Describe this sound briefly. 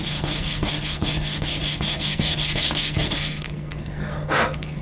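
Split piece of reed cane being sanded on its inside with fine-grit sandpaper.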